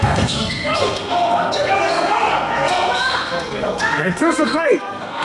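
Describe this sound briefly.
Basketball game in a gym: a ball dribbled on the hardwood floor, sneakers squeaking, and indistinct shouts from players and spectators, echoing in the large hall.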